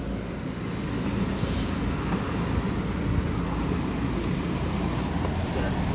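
A car pulling away slowly, heard from inside the cabin: a steady low rumble of engine and tyres.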